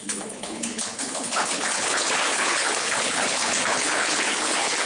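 Crowd of schoolchildren and adults applauding. A few scattered claps at first, then the clapping thickens about one and a half seconds in and carries on steadily.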